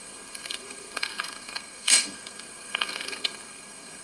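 LEGO Technic plastic parts of a rubber-band crossbow pistol clicking and rattling as it is handled and worked, with one sharp snap about halfway and a run of small clicks after it.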